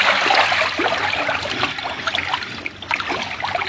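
Water churning and splashing with many small slaps as a tightly packed crowd of fish thrashes at the surface of a small pond. It eases off briefly about three seconds in.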